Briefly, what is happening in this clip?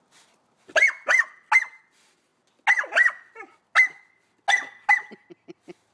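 Pit bull puppy barking in high-pitched yaps, in four quick bursts of three or four barks each, while worrying a push broom. In a lull between bursts the broom's bristles brush softly on the concrete.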